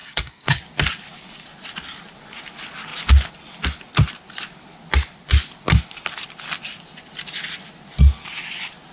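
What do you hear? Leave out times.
Scattered sharp clicks and knocks of short log lengths being handled, picked up and stood upright on a pine-needle forest floor, with a few dull wooden thuds as a log is set down.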